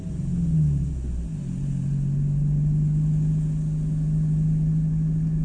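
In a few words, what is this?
car engine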